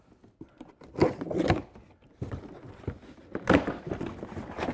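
A long cardboard shipping box being handled and opened: short bursts of cardboard rustling and scraping, about a second in and again near the end.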